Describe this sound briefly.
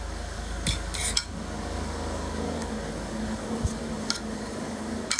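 Scattered clinks and taps of a utensil on a ceramic plate as sliced onion and tomato are added onto blanched seaweed, over a steady low hum.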